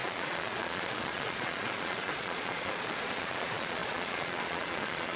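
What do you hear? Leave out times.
Loaded freight train of tank cars and open wagons rolling past close by: a steady loud rumble and clatter of wheels over the rail joints, swelling as the train draws level.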